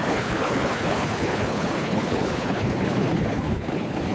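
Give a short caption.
Ocean surf breaking and washing in with a continuous rush, with wind rumbling on the microphone.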